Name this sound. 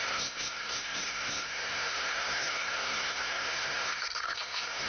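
hiss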